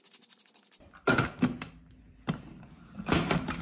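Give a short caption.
Julienne peeler shredding a carrot on a cutting board.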